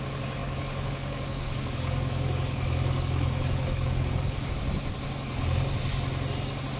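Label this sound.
backhoe loader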